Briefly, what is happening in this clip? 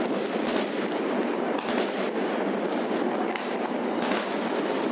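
Many New Year's Eve consumer fireworks going off at once: a dense, steady crackle and popping with sharp bangs throughout.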